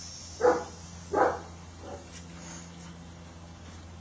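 A dog barking: two sharp barks in the first second and a half, then a fainter one, over a steady low hum.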